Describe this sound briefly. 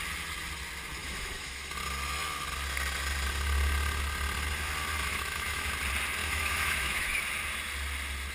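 Go-kart engine running under the camera, its pitch rising and falling as the kart speeds up and slows through the laps, with wind rumbling on the microphone.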